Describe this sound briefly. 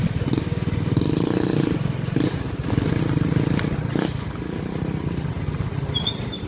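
Small motorcycle engine running steadily while riding along a bumpy dirt track, with knocks and rattles from the ride a few times.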